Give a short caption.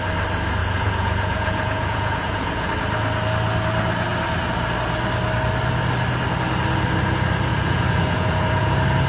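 Navistar MaxxForce DT 466 inline-six diesel engine.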